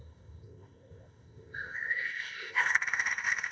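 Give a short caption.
White-crested laughingthrush calling.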